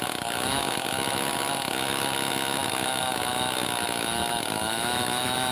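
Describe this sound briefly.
Two-stroke chainsaw cutting into a felled log at high revs, engine note holding under load.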